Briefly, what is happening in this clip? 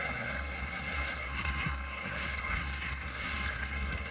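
CARF Viper RC model jet's turbine running steadily in flight, a high whine with air rushing past the airframe. One tone dips slowly.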